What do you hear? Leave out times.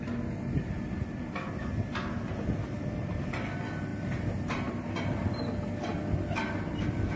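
Tracked hydraulic excavator's diesel engine running steadily under load as it lifts a steel pipe slung from its bucket, with frequent irregular metal clanks and knocks.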